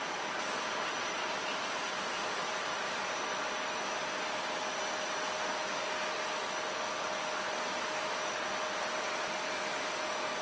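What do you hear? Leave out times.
Jet airliner engines running.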